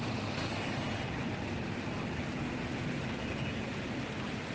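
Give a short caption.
Scania heavy-haulage truck's diesel engine running as it tows a multi-axle low-loader slowly past, with the heavy tyres rolling; a steady, dense rumble that eases off slightly as the rig goes by.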